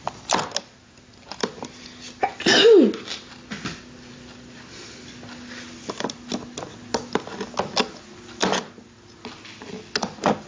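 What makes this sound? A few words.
band loom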